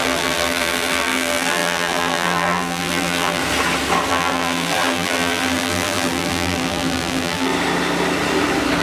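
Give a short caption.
High-pressure washer running, its jet spraying mud off a rusty brake disc and wheel hub: a steady hiss of spray over the even hum of the washer's motor.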